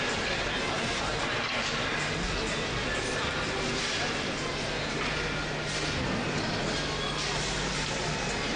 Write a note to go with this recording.
Aleksandra Chciuk, Bartek Talaga